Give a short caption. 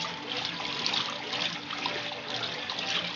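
Consul Facilite CWG11 top-loading washing machine agitating a high water level on its turbo setting: steady churning and sloshing of water around the agitator, with a faint steady low hum underneath.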